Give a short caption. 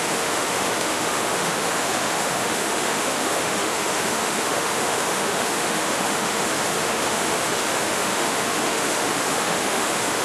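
Steady rain falling, an even hiss that never lets up, with no thunder.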